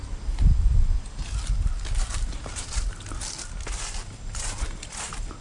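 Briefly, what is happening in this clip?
Footsteps swishing through grass as a person walks, over a low rumble on the microphone.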